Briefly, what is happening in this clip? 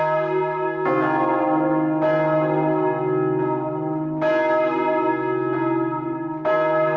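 Two swinging bronze church bells, a 1,985 kg Paccard bell of 1885 sounding C3 and a 1,140 kg Wauthy bell of 1922 sounding E-flat 3, ringing together in full peal, heard close up in the belfry.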